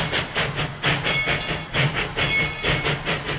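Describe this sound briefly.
Steam locomotive Tweetsie #190, a Baldwin 4-6-0, working hard with a steady rhythmic chuff of exhaust and steam hiss, growing louder as it approaches.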